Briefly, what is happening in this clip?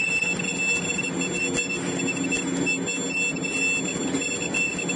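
Automatic N95 mask-making machine running: a steady hum under several constant high-pitched tones, with a shrill tone that cuts in and out again and again like an alarm beep.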